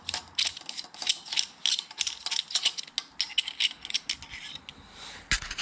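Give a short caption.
Fork spring compressor tool being turned on a motorcycle fork.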